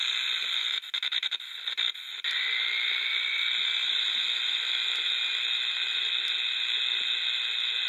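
Shortwave static from an Eton Elite Mini pocket radio's small speaker, tuned near 11.67 MHz: a steady hiss with only a weak signal in it. The hiss breaks up on and off in the first couple of seconds while the frequency is stepped, then runs steady, with a faint rising whistle a few seconds in.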